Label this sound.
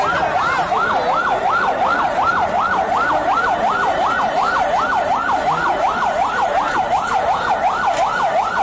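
siren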